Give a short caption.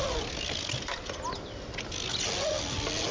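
BMX bike coasting around a concrete bowl: tyres rolling on the concrete and the rear hub's freewheel ticking, with a few sharp clicks and a low rumble underneath.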